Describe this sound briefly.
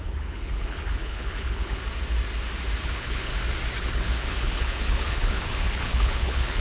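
Vehicle driving slowly through standing floodwater on a dirt track.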